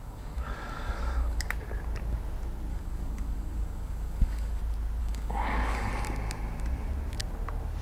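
A few faint, sparse clicks and taps of small steel parts as the two halves of a Boxford AUD lathe apron's cross-feed clutch are wiggled into place by hand, over a steady low hum.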